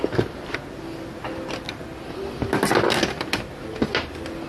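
Scattered light clicks and knocks of handling as a multimeter and its test leads are picked up and moved over the TV's metal chassis. There is a quick cluster of clicks about three seconds in and a single sharper knock about a second later.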